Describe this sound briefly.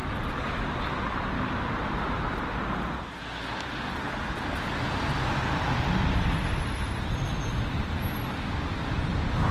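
Road traffic on a busy multi-lane city road: a steady wash of cars driving past.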